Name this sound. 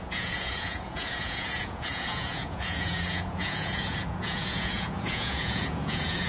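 spray can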